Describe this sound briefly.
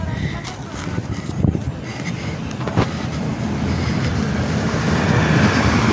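An Audi Q3 SUV coming up from behind and driving slowly over cobblestones, tyres rumbling on the stones with the engine running, growing steadily louder as it draws level.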